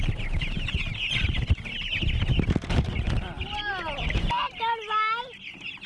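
A crate of young meat chicks peeping continuously in a dense high chorus, over a low rumble of the wheelbarrow carrying them rolling across the ground; the rumble stops about four seconds in, and children's voices come in near the end.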